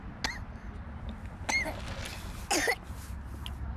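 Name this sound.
child cough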